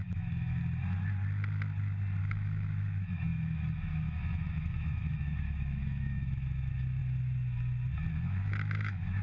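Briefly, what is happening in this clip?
CFMOTO ZForce 550 side-by-side on the move, its single-cylinder engine running with a low drone that rises and falls as the throttle changes.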